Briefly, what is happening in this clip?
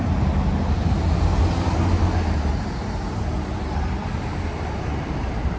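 City street traffic: a steady wash of passing vehicles.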